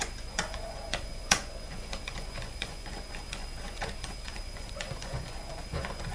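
Small screwdriver turning out the screws of a laptop's plastic back cover: scattered light clicks and ticks as the bit works the screw heads, with a sharper click about one and a half seconds in.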